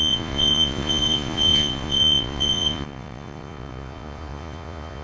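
Suburban electric train's door warning beeper sounding seven short high beeps, about two a second, over the rumble of the train, as the doors are about to close. The beeps stop a little past halfway, leaving the train's steady low hum.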